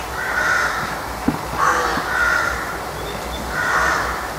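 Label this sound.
crow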